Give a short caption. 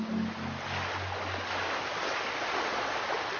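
Sea waves washing in.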